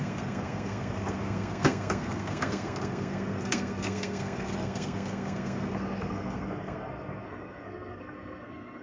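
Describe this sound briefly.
Electric roller sugarcane juice press running with a steady motor hum while sugarcane stalks are fed through its steel rollers, with scattered sharp cracks as the stalks are crushed.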